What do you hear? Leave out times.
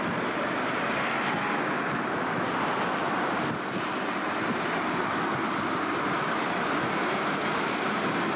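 Street traffic: cars and buses moving slowly past.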